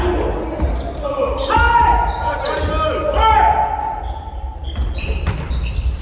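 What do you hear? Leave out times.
Volleyball rally in a large gym: a string of ball hits and bounces on the wooden floor, ringing in the hall, with players calling and shouting to each other several times.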